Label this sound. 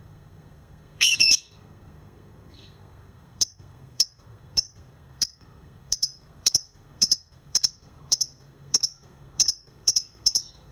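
lovebird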